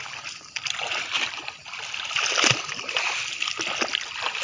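Bare feet wading through shallow lake water among lotus leaves, with irregular splashing and sloshing steps.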